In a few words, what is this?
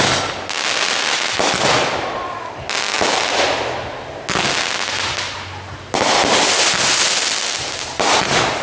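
fireworks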